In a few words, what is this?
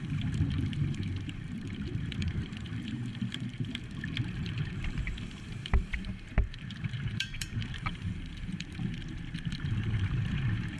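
scuba bubbles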